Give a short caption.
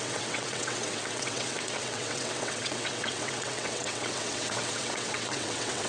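Fish cakes frying in hot oil in a stainless steel pan.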